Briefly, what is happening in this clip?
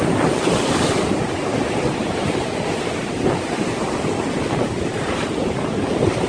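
Heavy surf breaking and washing over shore rocks in repeated surges, with strong wind buffeting the microphone.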